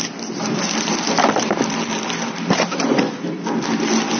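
Clear plastic bag crinkling and rustling as hands work it open around a small speaker, with a few sharp clicks about one and a half seconds in and again near three seconds.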